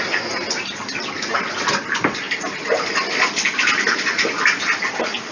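Water splashing in small, irregular splashes.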